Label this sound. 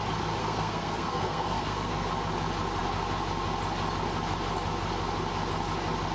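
car engine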